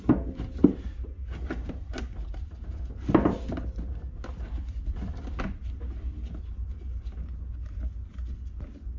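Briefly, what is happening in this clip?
Air box and air intake being fitted back onto a Yamaha Big Bear 350 ATV by hand: scattered knocks, clicks and rattles of parts being handled and pushed into place.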